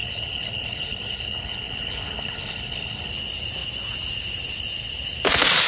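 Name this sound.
rifle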